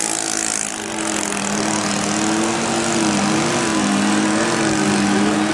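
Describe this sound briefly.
The engines of several radio-controlled 3D aerobatic model airplanes buzzing while the planes hover on their propellers. Their pitches waver up and down as the throttles are worked.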